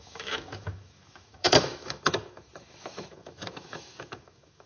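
Scattered small metallic clicks and taps of an Allen key and screw being worked by hand as a fairing bolt is threaded in, with one louder knock a little under two seconds in.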